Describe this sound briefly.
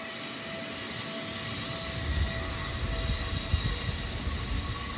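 Seibu commuter train running slowly through a sharp curve, its wheels squealing in thin, high steady tones over the rumble of the wheels on the rails.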